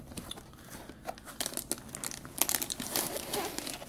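Plastic anti-static bag crinkling, with foam packing rubbing against a cardboard box, as it is lifted out of its packaging. A run of sharp crackles, busiest in the middle.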